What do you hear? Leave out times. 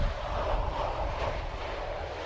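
Boeing 737-800's CFM56-7B jet engines on final approach, passing close at low altitude.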